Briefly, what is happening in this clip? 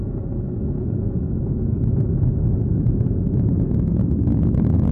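Atlas V rocket's RD-180 first-stage engine during ascent.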